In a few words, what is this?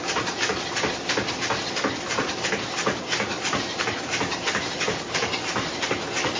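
footsteps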